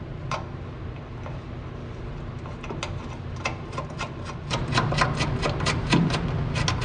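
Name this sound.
bolt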